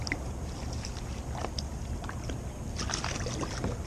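Light water sloshing around kayaks and a landing net worked in the water, with scattered small clicks and knocks from fishing gear.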